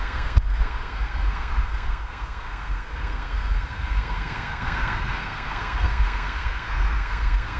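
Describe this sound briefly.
Wind buffeting a body-worn action camera's microphone during a fast downhill run, with a steady scraping hiss of edges sliding over packed snow.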